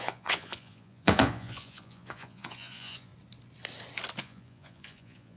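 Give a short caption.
Scissors snipping through a paper-backed adhesive sheet in a run of short cuts.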